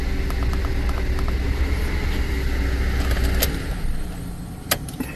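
Ford 4.6-litre SOHC V8 idling, a steady low rumble heard from inside the truck's cab, which drops away about three and a half seconds in. A few sharp clicks come near the end.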